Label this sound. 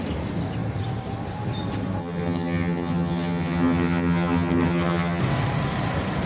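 road vehicle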